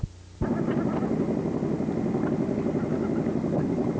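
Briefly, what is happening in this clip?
A small open fishing boat's engine running steadily at constant speed.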